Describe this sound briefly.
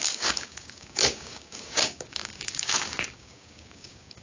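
Hands squeezing and kneading glossy slime: irregular sticky clicks, crackles and squelches.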